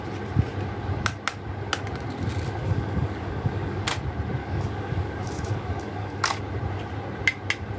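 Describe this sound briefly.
Hard plastic toy fruit pieces clicking, tapping and clattering as they are handled and dropped into a plastic basket, with a plastic toy cutting board set down, over a steady low hum.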